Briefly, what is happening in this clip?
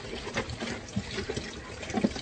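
Washing up by hand at a kitchen sink: water splashing and running, with irregular knocks and clinks of dishes against each other and the sink.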